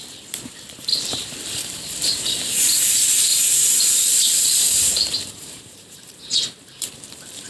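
Okra pods being picked by hand among dense plants: leaves rustle and a few sharp snaps come as pods are broken off. A steady high hiss, the loudest sound, sets in about two and a half seconds in and stops about two and a half seconds later, and small high chirps come and go.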